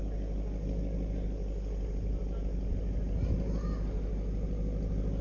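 A car engine idling with a steady low drone.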